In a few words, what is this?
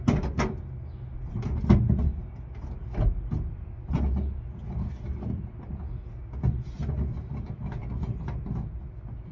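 tool handling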